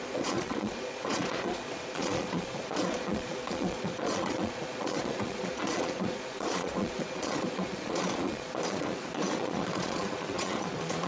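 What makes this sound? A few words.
ratchet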